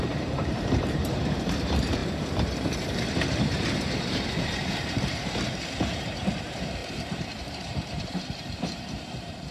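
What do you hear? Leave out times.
Narrow-gauge steam train pulling away and running past, its coaches rumbling and its wheels clicking over the rail joints.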